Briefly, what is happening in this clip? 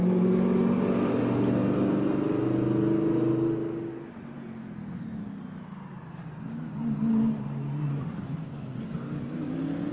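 Chevrolet Camaro SS race car's V8 engine at high revs, its pitch climbing through the gears, falling on downshifts and sweeping past on pass-bys.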